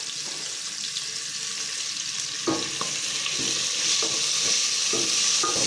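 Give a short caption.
Chopped onions sizzling in hot oil in a cooking pot, with a spoon stirring and scraping against the pot now and then.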